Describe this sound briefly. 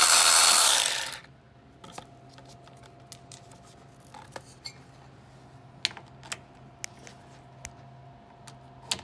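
Milwaukee cordless ratchet running in two long spins, backing out Torx bolts that hold a skid plate.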